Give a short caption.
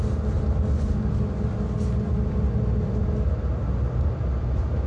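Inside a moving bus: the steady low rumble of the engine and tyres on the road.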